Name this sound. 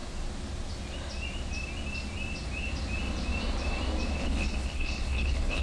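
hum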